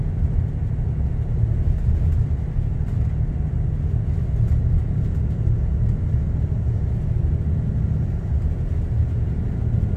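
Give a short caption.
ADL Enviro 400 MMC double-decker bus heard from inside the passenger saloon while under way: a loud, steady low drone of diesel engine and road noise.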